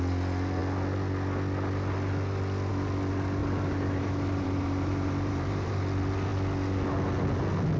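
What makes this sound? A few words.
quad bike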